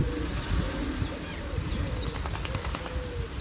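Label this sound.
duck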